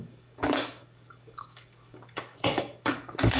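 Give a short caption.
Scattered clinks and knocks of aluminium beer cans and small tasting glasses being handled and set down on a stone countertop, with beer poured from a can into a glass.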